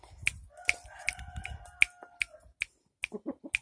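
Fingers snapping in an even run, about two or three sharp snaps a second.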